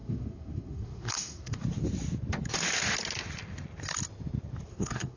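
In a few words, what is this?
rifle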